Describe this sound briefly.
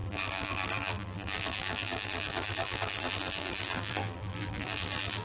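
A small hand plane scraping along the edge of a wooden bed post in a few irregular strokes.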